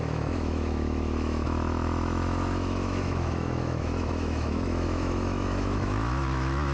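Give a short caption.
Yamaha YFZ450R's single-cylinder four-stroke engine under race throttle.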